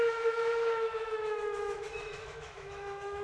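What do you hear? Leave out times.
A two-foot gauge steam train's cars roll past with steady wheel clatter and steam noise.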